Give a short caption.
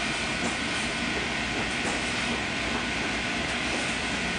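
A shop machine running steadily, giving an even rushing hiss with a few faint ticks.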